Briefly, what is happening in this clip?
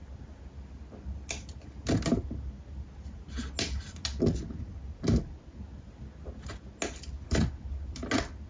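Thin molded chocolate (a Kyarapaki character bar) snapping and cracking as small pieces are broken off by hand around the figure.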